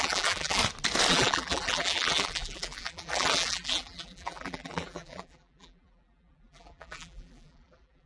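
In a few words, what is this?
plastic bag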